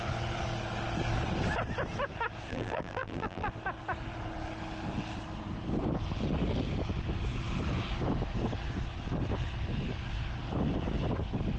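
Tractor diesel engine running hard under load as the tractor pulls away down the track, with wind buffeting the microphone. The steady engine note fades about halfway through, leaving mostly gusty wind.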